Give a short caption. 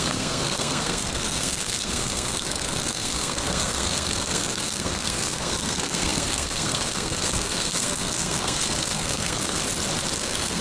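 Seasoned redfish fillets frying in oil in a cast iron skillet: a steady sizzle full of fine crackles, with the wood fire beneath the pan crackling along.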